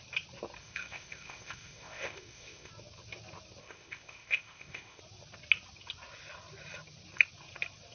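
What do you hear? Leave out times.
Close-miked eating sounds: chewing a mouthful of chicken biryani.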